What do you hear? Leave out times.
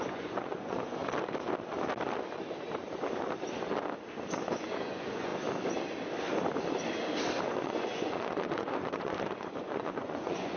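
Intermodal freight train's cars passing: a steady rumble of steel wheels on rail, broken by many irregular clanks and rattles.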